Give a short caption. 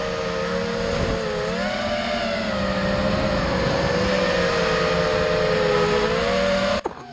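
FlyingCinema X24 FPV quadcopter's brushless motors and propellers whining, the pitch rising and falling with the throttle.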